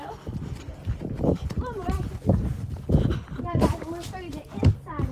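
Children calling out in short high-pitched shouts among footsteps running over dirt and grass and knocks of a handheld phone, with a sharp thump about four and a half seconds in.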